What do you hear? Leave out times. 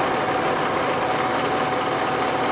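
Vertical milling machine running, its 90-degree solid carbide V end mill cutting a V-groove into a steel vise jaw plate.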